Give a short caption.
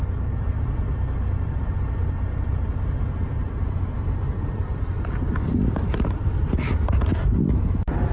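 Steady low rumble of a semi truck heard from inside the cab, engine and road noise together.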